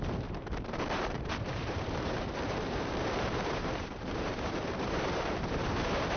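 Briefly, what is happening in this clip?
Heavy wind buffeting a camera microphone held out of the window of a moving train, a constant rushing roar that drowns out other sound.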